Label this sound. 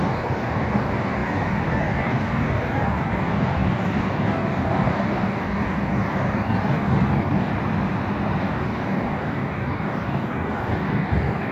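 ambient noise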